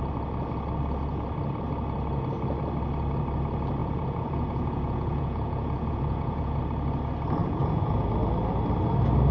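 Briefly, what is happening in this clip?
Caterpillar C9 diesel engine of an articulated city bus, heard from the rear seats inside the cabin.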